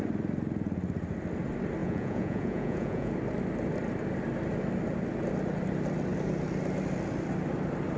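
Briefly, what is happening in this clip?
Motorcycle running steadily while being ridden through road traffic, with the noise of other vehicles around it.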